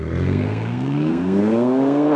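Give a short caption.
BMW G80 M3's twin-turbo straight-six breathing through an Fi Exhaust valvetronic catback with the valves open, launching hard from idle. The engine note climbs steadily and drops sharply at two quick upshifts.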